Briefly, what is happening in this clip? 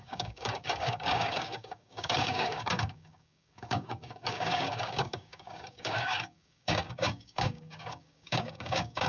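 Plastic clicking, clacking and scraping from a Tech Deck fingerboard and its plastic ramp pieces being handled.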